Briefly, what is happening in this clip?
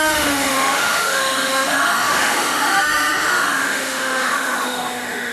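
Velocity 50 N2 radio-controlled helicopter in flight, its Redline 56 nitro glow engine and rotor giving a steady pitched engine note.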